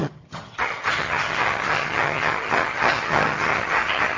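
Audience applauding, building in about a second in after a brief knock at the very start.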